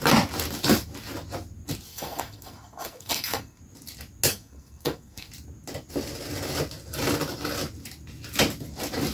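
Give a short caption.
A cardboard box being opened by hand: the packing tape is slit with a utility knife.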